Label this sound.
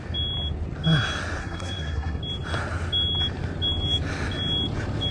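reversing beeper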